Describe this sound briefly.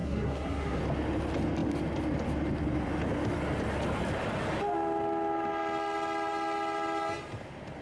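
Miniature steam locomotive's chime whistle blowing long, long, short, long, the grade-crossing signal. Under it, the steady rumble and clatter of the passenger cars rolling along the track.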